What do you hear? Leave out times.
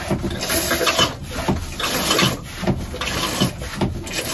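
A hand pump worked in steady rhythmic strokes, drawing water out of a yacht's flooded battery well through hose into a plastic jug, with a rasping rub on each stroke.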